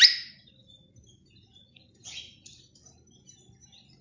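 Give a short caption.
Caged common quail calling.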